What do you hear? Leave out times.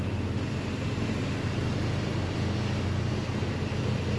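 Motorcycle engine running under way.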